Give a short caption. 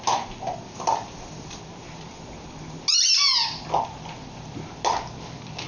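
A squeaky toy ball squeezed in a boxer dog's mouth, giving about nine short, high squeaks that each fall in pitch. They come at irregular intervals.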